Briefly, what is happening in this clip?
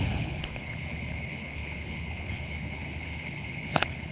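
Three Mercury FourStroke outboard engines running at low speed as the boat is manoeuvred on joystick control, with water churning at the stern.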